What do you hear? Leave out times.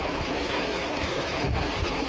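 Shallow, fast river rushing over rocks: a steady hiss of running water.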